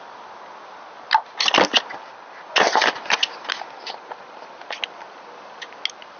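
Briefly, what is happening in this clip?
Scattered clicks, taps and knocks of handling close to the microphone.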